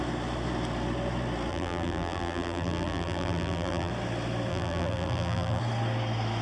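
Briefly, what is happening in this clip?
Bobcat 753 skid steer loader's four-cylinder diesel engine running steadily as the machine drives and turns.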